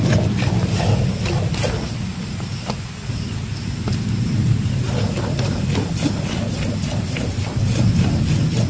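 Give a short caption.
Cow being milked by hand into a steel pail.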